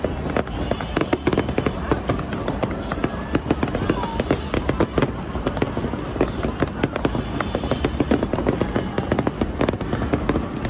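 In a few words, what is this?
fireworks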